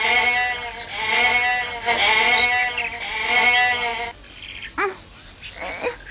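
Goat bleating four times in a row, each bleat about a second long with a wavering, arching pitch. A few short sweeping chirps follow near the end.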